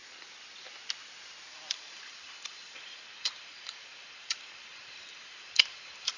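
Crisp cracks and crunches of deep-fried chicken feet being bitten and pulled apart: about eight or nine short, sharp cracks at irregular intervals over a faint hiss, the loudest a little before the end.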